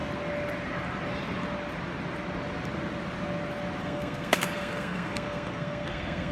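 Steady background noise of a large gymnasium with a faint steady hum, and a single sharp knock about two-thirds of the way through.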